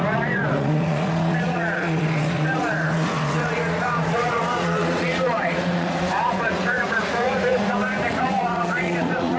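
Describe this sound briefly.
Several sport compact race cars' four-cylinder engines running hard around a dirt oval, their pitch rising and falling as they accelerate and lift through the turns.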